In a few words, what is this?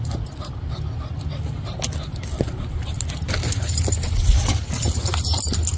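dog tags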